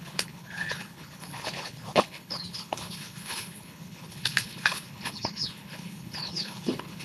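Sharp clicks and knocks of split bamboo strips striking one another as they are handled and fitted into a frame, with a few short high chirps in the background and a steady low hum.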